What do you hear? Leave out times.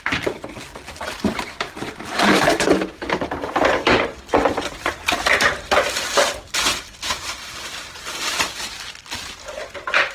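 Packaging being handled: irregular rustling and crinkling with sharp knocks, as a cardboard box holding a clothes iron is brought over and set down on a wooden workbench.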